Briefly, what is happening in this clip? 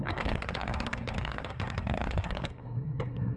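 Airsoft rifle firing: a few scattered shots.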